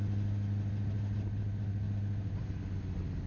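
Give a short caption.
Suzuki GSX-S1000F's inline-four engine running at low revs while the bike moves slowly.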